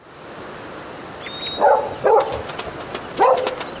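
A dog barking three times: two quick barks about two seconds in and a third about a second later, over faint outdoor background.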